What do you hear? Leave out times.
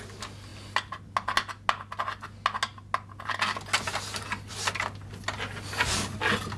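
Small bolts and a hard plastic battery-case lid on a lawn mower being handled as the bolts are fitted by hand: irregular light clicks, taps and scrapes.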